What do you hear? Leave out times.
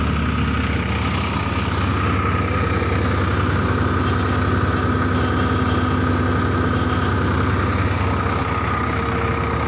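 Tractor-driven thresher running steadily: a continuous low tractor-engine hum with a steady high whine from the machine.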